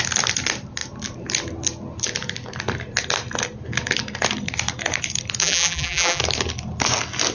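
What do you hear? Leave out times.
Foil wrapper of a Pokémon trading card booster pack crinkling and crackling in quick, irregular runs as it is worked open by hand.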